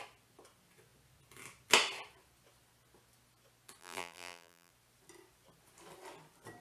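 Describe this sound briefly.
Kitchen clatter of dishes and utensils.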